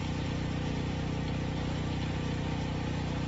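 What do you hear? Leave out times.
Small portable gasoline generator being pull-started: a few short tugs.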